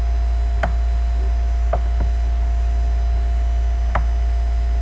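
Steady low electrical mains hum with a faint higher whine above it, and about five faint clicks spread unevenly through it.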